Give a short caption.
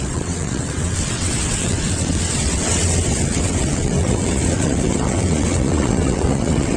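Wind buffeting the microphone over the low, steady rumble of a vehicle travelling along a road.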